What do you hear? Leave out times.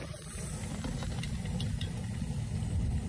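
Soya chunks deep-frying in a wok of hot oil.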